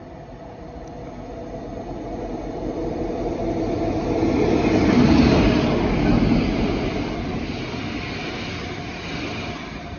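GBRf Class 60 diesel locomotive 60021, with DB Cargo Class 66 locomotives behind it, running through the station. Engine and wheel noise builds steadily as the Class 60 approaches and is loudest about five and a half seconds in as it passes. It then dies away as the Class 66s follow it past.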